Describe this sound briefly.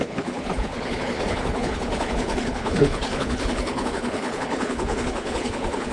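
H0-scale model trains running on the layout: a steady hum with light, frequent clicking of wheels on the track.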